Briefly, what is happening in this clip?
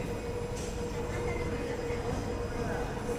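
A Kawasaki C151 metro train standing at the platform with its doors closed: a steady low rumble and one constant mid-pitched hum, with no change in pitch.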